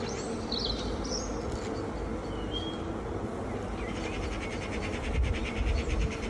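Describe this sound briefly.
Honeybees buzzing steadily around an opened hive, with short high chirps several times and a few brief knocks.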